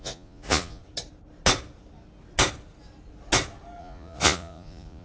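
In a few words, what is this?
hammer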